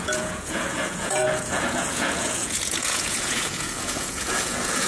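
Foil food pouches rustling and crinkling as they are filled with curry and tied shut by hand, with one sharp ringing clink about a second in.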